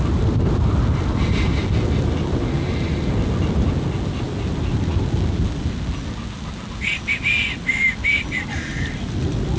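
Wind rumbling on the microphone, with a dog giving a short run of high whines about six and a half seconds in.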